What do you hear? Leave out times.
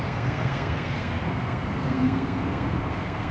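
Steady rumble of distant city traffic, a continuous blend of many vehicles.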